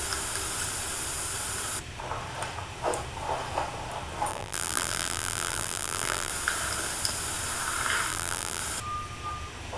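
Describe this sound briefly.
Pen writing on paper, faint light scratches over a steady low hum and a high hiss that cuts in and out abruptly.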